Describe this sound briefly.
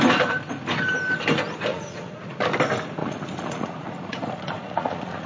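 Hydraulic breaker on a Cat excavator hammering rock in short bursts of rapid blows, with the excavator's diesel engine running steadily underneath.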